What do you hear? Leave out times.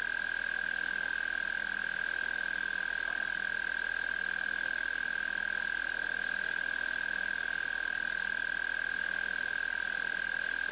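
Frog chorus at a waterhole at night: one steady, unbroken high-pitched trill.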